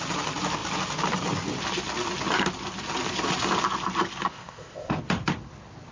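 Plastic salad spinner, rebuilt as a salt centrifuge, whirring with a fast plastic rattle as it spins damp sea salt to throw off the brine. The whirr stops suddenly about two thirds of the way through, followed by a few sharp clicks.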